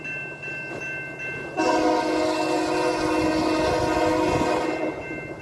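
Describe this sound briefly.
Diesel freight locomotive air horn sounding three long chords as a Canadian Pacific train approaches.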